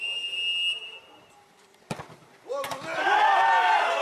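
A referee's whistle blown once, a steady high tone lasting about a second, signalling the free kick. About two seconds in comes a single sharp thud of the ball being struck, then loud overlapping shouting from players and onlookers as the free kick goes in.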